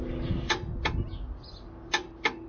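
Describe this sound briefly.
Sharp metallic clicks, mostly in pairs, from a wrench and socket tightening a differential brace bolt to its 45 foot-pound torque spec.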